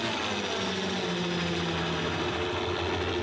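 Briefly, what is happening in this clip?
Film soundtrack played through a Bose Smart Soundbar 300 and bass module: a helicopter scene with a dense rush of noise and rapid rotor chop.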